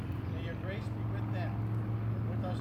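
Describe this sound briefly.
A steady low mechanical hum of a running machine, the loudest thing throughout, with a voice speaking faintly over it.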